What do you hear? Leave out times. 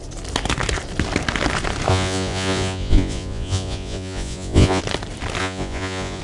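Hands snapping and crumbling thick blocks of reformed gym chalk: continuous dry crunching and crackling, broken by frequent sharp snaps as pieces break.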